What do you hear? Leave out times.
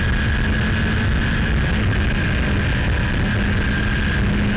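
Kawasaki Ninja motorcycle riding at speed.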